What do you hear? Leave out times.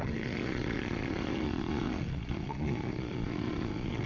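Trail motorcycle engine running under way, its note rising and falling over and over as the throttle opens and closes, with a few knocks along the way.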